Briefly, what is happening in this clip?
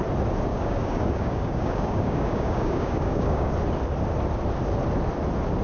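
Steady road and wind noise from a moving car, an even rush with no breaks.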